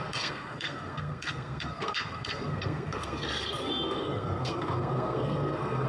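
Metal spoons and forks clinking and scraping against plates during a meal: a quick run of sharp clinks in the first three seconds and another near the end, with a brief squeak of metal on a plate in the middle, over a steady background hum.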